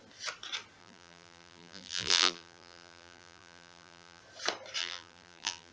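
Tarot cards being dealt onto a wooden tabletop: several short papery slides and taps as each card is laid down, the loudest about two seconds in.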